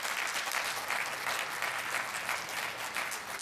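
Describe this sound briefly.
Audience applauding, many hands clapping.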